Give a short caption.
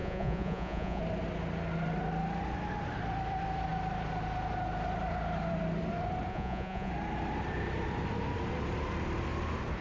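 Sodi 270cc single-cylinder four-stroke rental kart engine heard close up from on board at racing pace.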